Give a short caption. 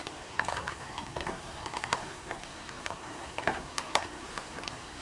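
Silicone spatula stirring and scraping thickening lemon custard cream in a stainless steel saucepan.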